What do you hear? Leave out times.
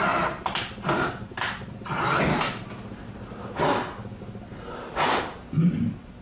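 Cordless drill boring into a metal gun part held in a vise, drilling holes for the screws that hold the trigger guard down.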